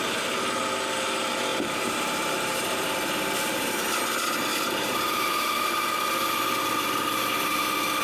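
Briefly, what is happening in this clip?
Bandsaw cutting through a wooden shoe-last blank: a steady rasp of the blade in the wood with a whine that comes and goes as the blade bites.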